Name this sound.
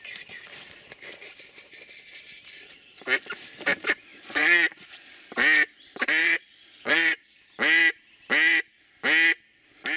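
duck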